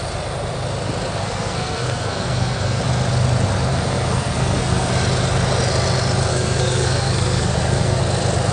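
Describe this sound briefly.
Kansas City Southern freight train approaching: the diesel locomotive's engine drones steadily and grows louder as the train nears.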